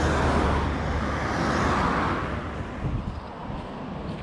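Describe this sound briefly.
Road traffic passing close by: a rushing noise of tyres and engines swells.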